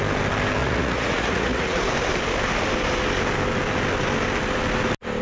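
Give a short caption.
Sport motorcycle engine running steadily at highway speed, heard from the rider's mount with wind rushing over the microphone.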